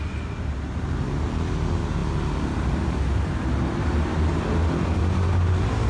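Road traffic passing on a busy road below: a continuous low rumble of cars and engines that grows steadily louder.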